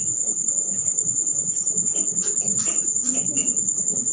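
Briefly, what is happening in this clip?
A cricket chirping in a continuous, high, rapidly pulsing trill. A faint low murmur and a few soft knocks lie underneath.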